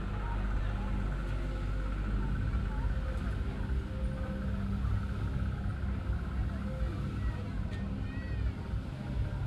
Vereinigtes Königreich - Brighton, pier, dolphin race
At Brighton Pier, a full artificial amusement area - the sound of a man announcing and commenting a game called dolphin race.In the background the sounds of other venues on the fairground and an electric trolley passing by.
international city scapes - topographic field recordings and social ambiences
Brighton, UK, 4 October 2015